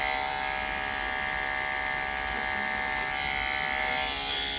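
Corded electric animal clippers buzzing steadily as they shave a patch of fur on a dog's side.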